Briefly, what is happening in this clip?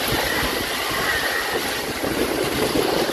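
Small waves breaking and washing up on a sandy shore, with wind buffeting the microphone as a steady rumble.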